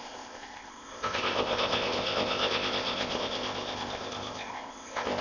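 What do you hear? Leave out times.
Milling machine facing the bottom face of a cast water-jacket plate held in a vise.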